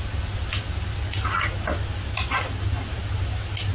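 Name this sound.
laptop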